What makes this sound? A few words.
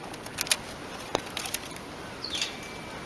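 plastic strip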